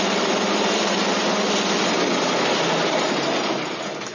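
Small engine driving a coffee husking machine, running steadily. Near the end it is shut off, its pitch dropping and the sound fading as it runs down.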